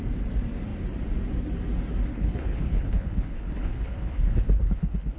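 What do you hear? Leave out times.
Steady low rumble of a car driving on a snowy highway, heard from inside the cabin: road and engine noise.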